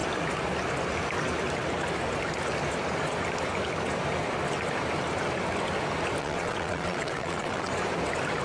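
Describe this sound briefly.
Steady rain: an even hiss of falling water, with a few sharper drop ticks now and then.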